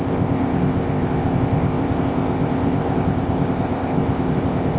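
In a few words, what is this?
engine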